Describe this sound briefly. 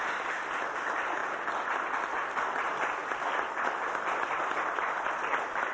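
Audience applauding.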